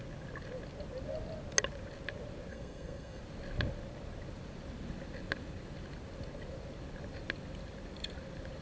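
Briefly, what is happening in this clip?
Muffled underwater sound picked up by a camera below the sea surface: a steady hiss and hum of the water, with scattered sharp clicks and taps.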